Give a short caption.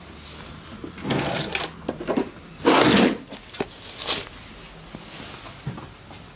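A drawer or cabinet opened and rummaged through, with clattering and a rustle of fabric as a barber cape is pulled out.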